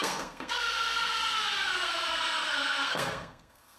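Cordless drill driving a screw into the window frame. The motor runs, stops briefly with a couple of clicks, then runs again for about two and a half seconds, its pitch sagging slightly under load, and cuts off with a click near the end.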